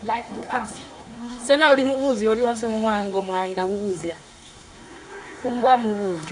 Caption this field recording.
...we are in the Lwiindi grounds meeting two local women groups, the Tusumpuke Saving group and the Nsenka Women’s Club. Mary Mwakoi introduced us to the women; Monica and Patience from Zongwe FM are making recordings for our upcoming live shows. The women present their projects and products; Claudia has brought greetings from the Zubo women across Lake Kariba, and a clash bag woven of Ilala Palm by the Binga women to introduce some of Zubo’s projects… here, one of the women from Nsenka responds with the wish that Zubo’s women should come for a visit across the Zambezi and teach them how to weave such bags…